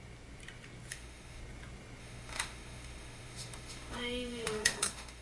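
Scattered light clicks and taps of a small plastic children's watch and its packaging being handled and unpacked. A short vocal sound, like a brief 'mm' or 'ooh', comes about four seconds in.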